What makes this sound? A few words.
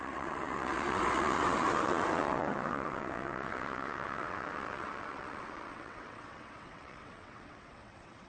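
car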